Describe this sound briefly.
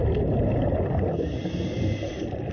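Scuba regulator breathing heard underwater: a short high hiss on each of about four inhalations, with a low bubbling rumble of exhaled air and water throughout.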